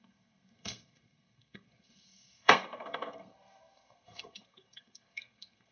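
Kitchen clatter of glass oil bottles and a metal pressure-cooker pot being handled. A sharp click comes about a second in, then a louder clink that rings briefly near the middle, followed by a few light knocks.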